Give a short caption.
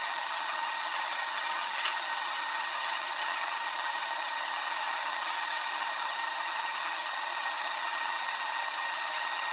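Steady whirring hum of a workshop fan.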